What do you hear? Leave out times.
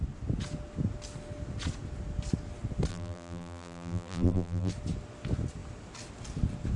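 A child's small bicycle rolling over tiled paving, with a continuous uneven rumble of wind on the microphone and many scattered clicks and knocks. A faint steady whine comes and goes.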